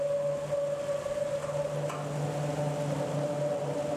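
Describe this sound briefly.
Water rushing through a concrete overflow channel, with a steady hum of several pitches over it.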